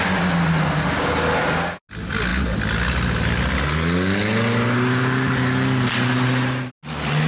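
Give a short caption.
UAZ-469 off-road vehicle's engine, first held at steady revs.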